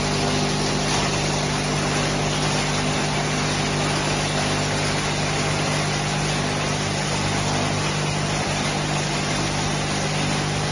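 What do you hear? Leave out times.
Wood charcoal grinder running: a loud steady mechanical noise over a constant low hum.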